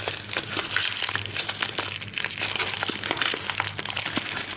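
Speckled paper wrapping being unfolded by hand, crinkling and rustling in a continuous run of small crackles.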